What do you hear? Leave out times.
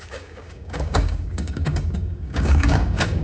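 A door being opened to go outside.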